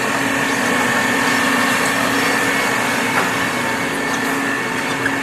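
Steady machinery noise of a plastics blow-molding workshop: an even hiss with a low hum and a higher steady whine under it, coming in abruptly just after the start.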